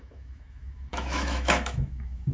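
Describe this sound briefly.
Handling noise at a small steel bench vise holding a brass key blank and brass lock cylinder.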